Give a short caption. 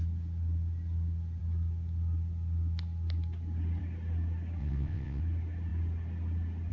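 Motorized TV lift in a bed-end cabinet running as it lowers the TV: a steady low hum with a slight regular pulsing.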